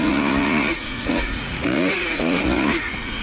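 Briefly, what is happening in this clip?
Kawasaki KX450F motocross bike's four-stroke single-cylinder engine revving up and down repeatedly as it is ridden around a dirt track, heard from a camera strapped to the rider's chest.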